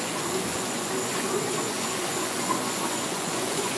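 Insects trilling steadily at a high pitch over a faint, even outdoor hiss.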